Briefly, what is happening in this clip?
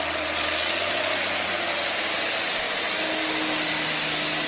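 Tractor diesel engine running.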